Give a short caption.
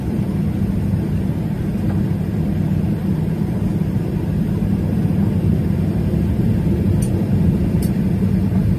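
Steady low cabin rumble inside a Boeing 737-800, its engines and air system running with a constant hum.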